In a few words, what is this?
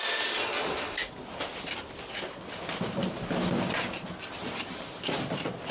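knife scraping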